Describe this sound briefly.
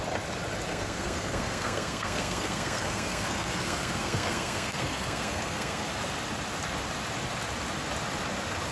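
Steady rain falling on an asphalt-shingle roof and a wet street, an even hiss.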